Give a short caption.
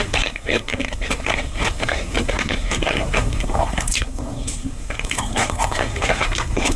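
Close-miked chewing and crunching of crispy fried balls, a dense run of irregular wet and crisp mouth sounds, over a low steady hum.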